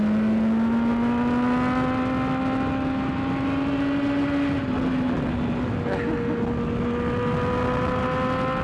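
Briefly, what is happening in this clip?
BMW S1000RR inline-four engine running at part throttle under wind rush.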